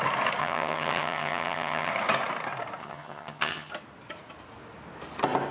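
Philips HR7776 food processor's 1300-watt motor running with the slicing disc cutting onions, a steady whine with rattle. It is switched off a little over one and a half seconds in and its whine falls as the motor winds down, followed by a few plastic clicks and knocks as the lid is taken off.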